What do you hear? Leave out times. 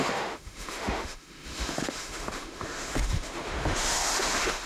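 A KingCamp Classic Light inflatable sleeping mat and a fabric pillow being handled and laid out inside a car.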